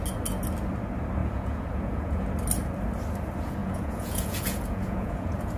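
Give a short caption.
Light handling noises: scattered soft clicks and taps.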